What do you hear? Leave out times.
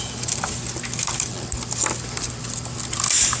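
Irregular light clicks and ticks of plastic wire connectors and cables being handled against a printer's sheet-metal frame.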